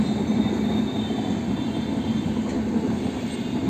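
Indian Railways LHB passenger coaches rolling past at speed: a steady rumble of steel wheels on the rails, with the train's last coach going by near the end.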